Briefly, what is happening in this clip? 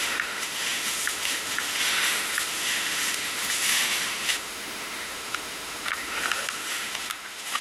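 Footsteps rustling and crunching through dry fallen leaves.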